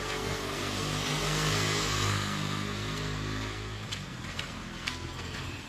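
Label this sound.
motor vehicle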